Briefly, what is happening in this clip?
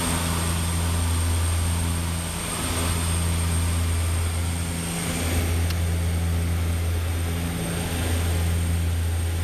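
Floatplane's twin propeller engines droning steadily, heard from inside the cockpit in cruise.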